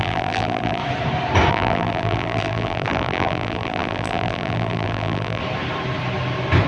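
Running noise inside a 81-722.1 metro car as the train slows into a station: a steady rumble with a faint whine that drops slowly in pitch, and a few sharp knocks, the loudest about a second in and near the end.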